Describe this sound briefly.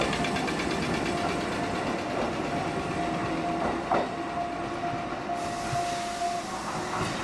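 Kotoden 1080 series electric train (ex-Keikyu 1000) pulling away: a steady whine over rumbling running gear, with a few sharp clacks of wheels over rail joints, fading steadily as the train draws off.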